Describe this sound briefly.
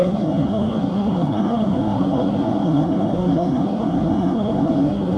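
Electric multiple unit (EMU) local train standing with its onboard equipment running, giving a steady hum with several held tones.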